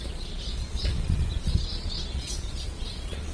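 Small birds chirping faintly, short high chirps repeating on and off, with a few soft low thumps about one to one and a half seconds in.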